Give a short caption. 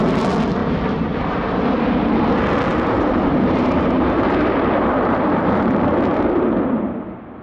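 F-16 Fighting Falcon jet engine passing overhead.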